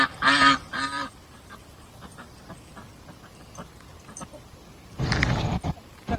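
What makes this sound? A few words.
waterfowl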